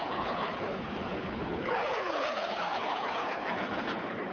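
Fighter jet making a low, fast pass: a loud, steady jet roar, with a tone that sweeps sharply down in pitch about two seconds in as the jet goes by.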